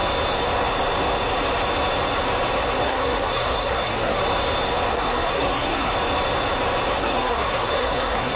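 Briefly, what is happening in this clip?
Steady drone of a B-52 bomber's jet engines heard from inside the aircraft in flight, with a constant high whine over it.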